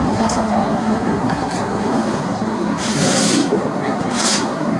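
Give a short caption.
Steady outdoor background rumble with indistinct voices from around a cricket field.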